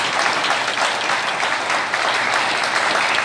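Sustained applause from a group of people clapping steadily.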